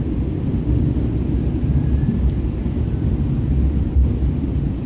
Sound effects > Natural elements and explosions
THUN-Samsung Galaxy Smartphone, MCU Thunder Booms, Rumbles Nicholas Judy TDC
Thunder booms and rumbles.
boom, Phone-recording, rumble, thunder